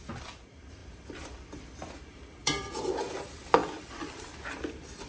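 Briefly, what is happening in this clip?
A slotted metal spoon stirring chunks of jaggery in milk in an aluminium pot, scraping and clinking against the pot's sides and bottom at irregular intervals.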